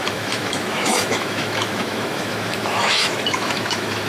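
A person chewing food, with small wet mouth clicks, a short sharp noise about a second in and a longer one around three seconds in.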